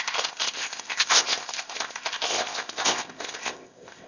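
Foil Pokémon card booster pack wrapper crinkling and crackling as it is torn open by hand, a dense run of crackles that eases off near the end.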